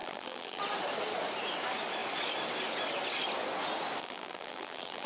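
Steady outdoor ambient hiss with faint bird chirps scattered through it.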